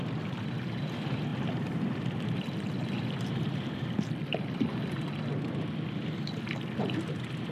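Small outboard kicker motor running steadily at trolling speed, with water washing behind the boat's stern. A few faint clicks come and go.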